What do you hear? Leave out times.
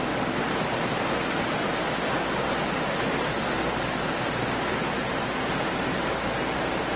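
Steady rush of water sprays and running machinery on a fish-processing line.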